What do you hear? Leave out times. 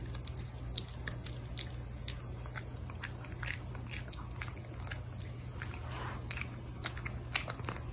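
Shih Tzu chewing a piece of soft-baked dog treat that is a bit on the hard side: a run of small sharp crunches and mouth clicks.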